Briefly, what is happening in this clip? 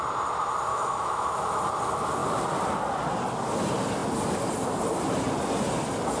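Electric-hauled passenger train passing at speed on curved track.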